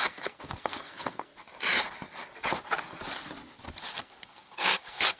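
Ganzo Firebird flipper knife's D2 steel blade slicing through thin paperboard beer-carton cardboard in a cut test, a run of short, irregular scraping cuts and tears.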